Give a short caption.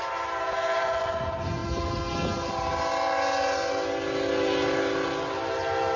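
Diesel freight locomotive's multi-note air horn blowing for a grade crossing.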